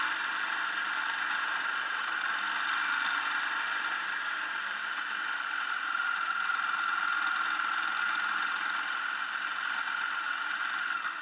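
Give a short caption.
Motorcycle engine running at road speed under steady wind rush on the microphone.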